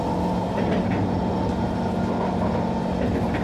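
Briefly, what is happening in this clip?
Inside a Singapore MRT train running along the line: a steady running rumble with a constant motor hum in several tones. A few sharp clicks come through at irregular intervals.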